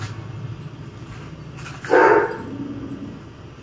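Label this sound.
dog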